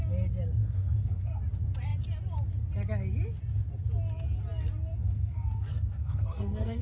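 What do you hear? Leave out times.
Steady low rumble of a moving passenger train heard from inside the coach, with indistinct voices over it.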